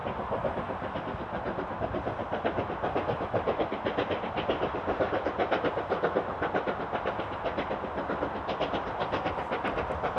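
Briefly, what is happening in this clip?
BR Standard 'Britannia' Pacific 70013's two-cylinder steam exhaust beating quickly and evenly as the locomotive works hard up the steep Beattock incline with a loaded train, growing louder as it draws nearer. A constant roar of motorway traffic runs underneath.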